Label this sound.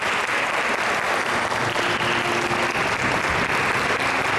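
applause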